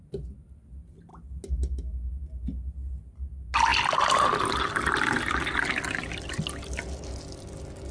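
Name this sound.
pouring liquid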